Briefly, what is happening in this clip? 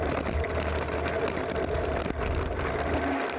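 Engineless soapbox cart rolling fast downhill on asphalt: a steady rumble and whine from its wheels, frequent small knocks and rattles from the body, and wind buffeting the onboard microphone.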